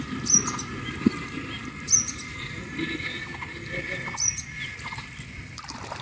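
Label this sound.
cast net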